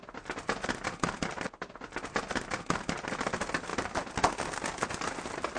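A paper origami bird on a popsicle-stick lever being worked by hand: dense, irregular crackling and clicking of paper and wooden sticks, with a short lull a little under one and a half seconds in.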